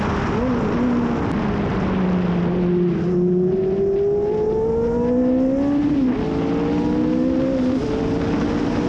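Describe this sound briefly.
Lotus 79 Formula 1 car's Cosworth DFV V8 heard onboard at speed.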